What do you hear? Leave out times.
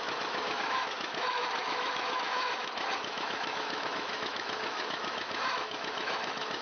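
John Deere 60 tractor's two-cylinder engine running steadily under way, its exhaust firing in an even, rapid beat.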